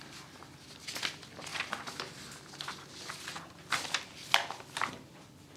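Loose sheets of paper rustling as they are handled and shuffled: a run of crisp rustles through the middle seconds, the sharpest a little before the end.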